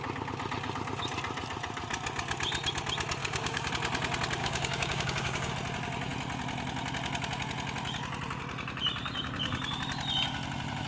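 Single-cylinder diesel engine of a two-wheel walking tractor running with a fast, even beat just after a hand-crank start. There is one sharp knock right at the start, and the beat grows louder for a few seconds from about one and a half seconds in before settling again.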